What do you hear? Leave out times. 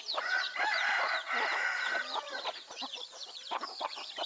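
A flock of chickens clucking continuously, many short overlapping calls.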